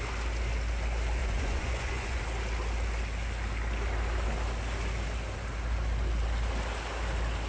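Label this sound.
boat wake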